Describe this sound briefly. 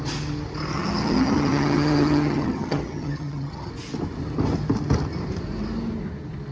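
Freightliner M2 rear-loader garbage truck's diesel engine idling, revving up and back down a few times as the New Way Viper body's hydraulic packer cycles, with a hiss at each cycle. Bins and trash bang and clank against the hopper throughout.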